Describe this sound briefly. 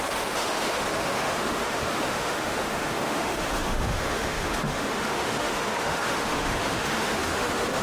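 Sea water rushing and splashing along a sailboat's hull as it sails downwind at about six knots, with wind on the microphone and a few light clicks.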